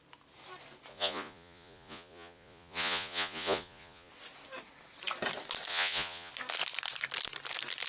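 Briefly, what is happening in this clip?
Packaging crinkling and tearing as the bag of Cadbury Mini Eggs is opened.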